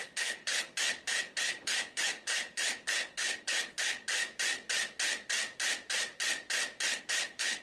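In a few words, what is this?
metronome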